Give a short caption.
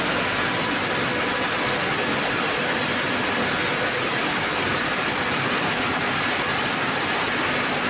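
Reverse-osmosis plant machinery running at full flow: a loud, steady, even rush of pump and water noise with a faint steady hum running through it.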